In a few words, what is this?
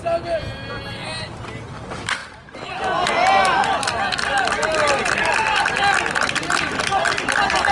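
baseball bat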